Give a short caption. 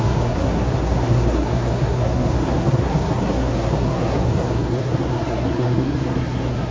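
Steady rushing noise with a low hum, from restaurant kitchen equipment running.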